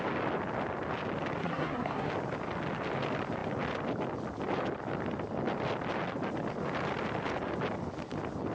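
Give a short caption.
Wind buffeting the microphone over the continuous hiss and scrape of a sledge sliding down a packed-snow run.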